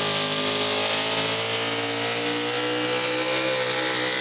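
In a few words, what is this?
pulling vehicle engine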